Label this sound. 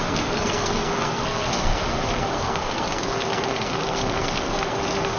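rain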